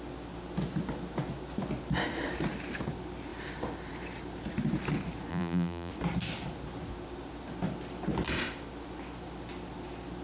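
A puppy and a tabby cat play-fighting on a hardwood floor: irregular scuffles and paw scrabbles, with a couple of short puppy noises and one louder thump about eight seconds in.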